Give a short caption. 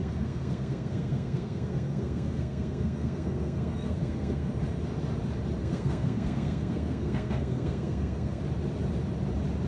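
R68A subway car running at speed, heard from inside the car: a steady rumble of wheels on rail with a few faint clicks from rail joints.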